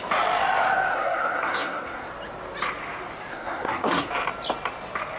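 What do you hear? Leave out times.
Heavy wooden barn doors being pushed shut.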